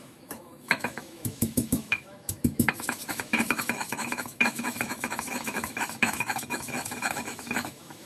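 Stone pestle (ulekan) pounding and grinding on a flat stone mortar (cobek), crushing small spice pieces into a paste: a quick run of knocks and scraping clicks that stops about seven and a half seconds in.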